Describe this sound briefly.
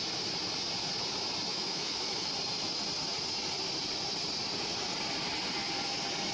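Large band sawmill running, its blade sawing lengthwise through a mahogany log in a steady, loud, hissing whine with a low motor hum beneath.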